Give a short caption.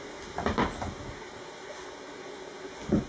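Two Bengal kittens play-fighting on a wooden floor: irregular thumps and scuffles as their paws and bodies bump the boards, about five knocks with quieter stretches between.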